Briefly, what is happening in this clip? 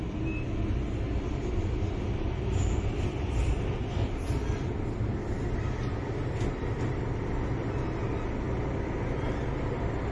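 Hong Kong MTR Island Line M-Train, heard from inside a car as it pulls out of a station into the tunnel.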